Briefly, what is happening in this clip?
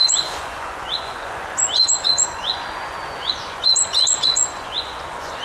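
Small songbirds singing.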